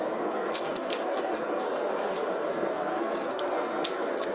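Hotpot broth simmering in an electric pan: a steady bubbling hiss with scattered sharp pops and clicks.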